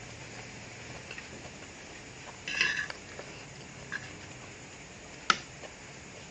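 A metal spoon scraping and tapping on a plastic plate while eating: a short rattle of scrapes about two and a half seconds in, a small tick a second later, and a sharp click about five seconds in, over faint room hiss.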